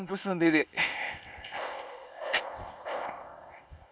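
A man's voice briefly at the start, then the rustle of crumbly vermicompost being scooped by hand and worked through a plastic sieve, with one sharp click about two and a half seconds in.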